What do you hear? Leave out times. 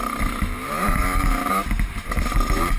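Motocross dirt bike engine revving up and down as it is ridden over a dirt track, heard from the bike's onboard camera. The pitch climbs under throttle and drops off several times.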